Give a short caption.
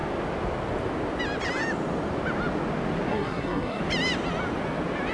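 A flock of laughing gulls calling.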